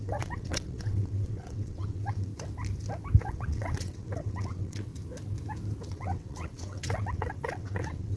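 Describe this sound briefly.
Natal spurfowl pecking at seed and stepping on gravel: a steady patter of small irregular taps and ticks.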